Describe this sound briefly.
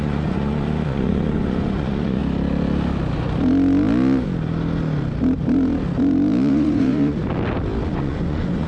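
Suzuki RM-Z450 dirt bike's four-stroke single-cylinder engine running under riding load.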